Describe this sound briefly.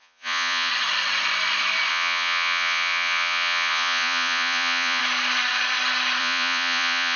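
A few light clicks as the blender jar is seated on its base.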